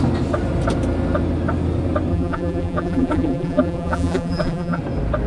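Turn-signal indicator ticking steadily, about two and a half ticks a second, over the low, steady running of a Scania truck's diesel engine.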